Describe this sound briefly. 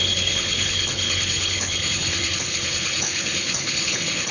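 Compressed-air paint spray gun hissing steadily as it sprays paint onto a scooter panel, over the steady low hum of an air compressor running.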